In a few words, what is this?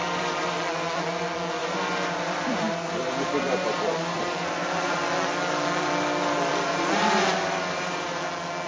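drone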